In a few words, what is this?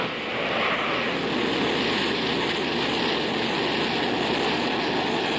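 aircraft engine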